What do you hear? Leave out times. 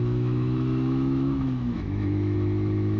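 Brixton motorcycle engine running under way.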